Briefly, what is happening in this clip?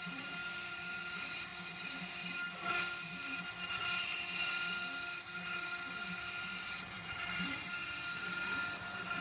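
A CNC router's 1.5 kW spindle whining steadily at a high pitch while its bit mills letters into a wooden board, the cutting noise swelling and dipping as the bit moves into and out of the wood.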